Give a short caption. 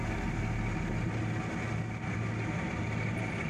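Tugboat's diesel engine running steadily under way, heard from the deck as a deep, even hum with a rush of noise over it.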